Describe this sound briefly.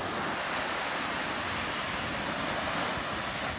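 Surf washing steadily onto a sandy beach, with wind rumbling on the microphone.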